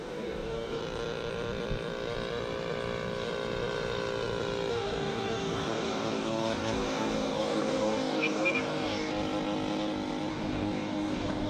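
Model airplane engine of a radio-controlled Nieuport 28 biplane in flight: a steady drone that grows louder towards the middle and fades again, its pitch slowly rising and falling as it passes. The engine is not running great.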